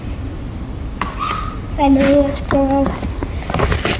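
A young girl's voice: two short, steadily held syllables about halfway through, followed by a few sharp handling clicks near the end as a gift bag is opened.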